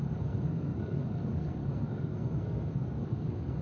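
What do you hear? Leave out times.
Steady cabin noise inside an Airbus A350-1000 on final approach: an even rumble of airflow and its Rolls-Royce Trent XWB engines, heavy in the low end, with a faint steady whine above it.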